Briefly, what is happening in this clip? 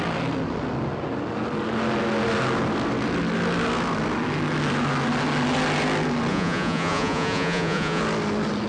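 A pack of BriSCA F1 stock cars racing, several V8 engines running hard at once, their overlapping notes wavering up and down as the cars go through the corners and along the straights.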